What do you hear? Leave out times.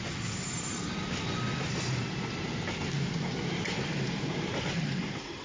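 Porto Metro light-rail tram pulling out of a stop and passing close by. Its electric traction motors whine rising in pitch as it gathers speed, over a heavy rumble of wheels on rail. The sound is loudest as the cars go by and fades after the last car has passed.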